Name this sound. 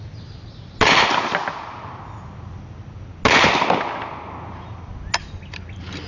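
carbine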